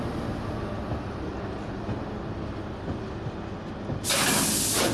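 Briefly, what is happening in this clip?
Small SBB shunting tractor hauling a train of loaded ballast wagons past.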